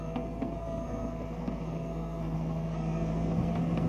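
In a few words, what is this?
bulldozer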